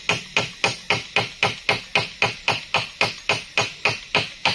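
Rapid, evenly spaced hammer-like blows of a hand tool, about four a second.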